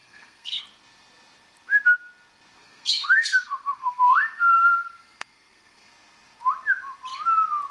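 Whistling in three short phrases of smooth rising and falling glides with held notes, about one and a half, three and six and a half seconds in, with brief high chirps from pet budgerigars between them.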